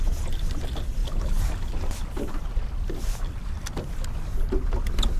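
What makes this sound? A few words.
handling noise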